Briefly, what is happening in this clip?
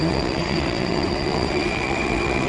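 Metro train of the 81-725/726/727 Baltiets type standing at the platform with a steady electrical hum.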